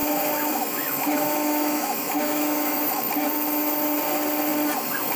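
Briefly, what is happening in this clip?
New Hermes Vanguard 4000 engraving machine running a job, its spinning diamond drag bit cutting into an anodized aluminum plate.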